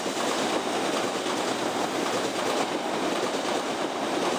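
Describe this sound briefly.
Tokaido Shinkansen 700 series train running past.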